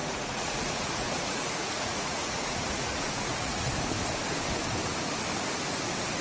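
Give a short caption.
A flooded mountain river rushing in a muddy torrent down a village street, a steady sound of fast-flowing water.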